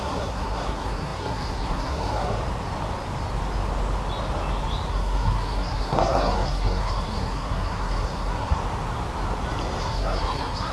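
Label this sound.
bird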